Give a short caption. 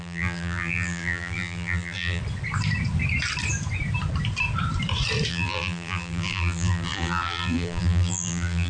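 Cats and kittens eating from food bowls.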